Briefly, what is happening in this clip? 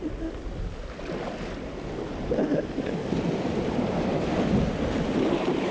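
Sea waves surging and washing around the shore rocks, with wind buffeting the microphone.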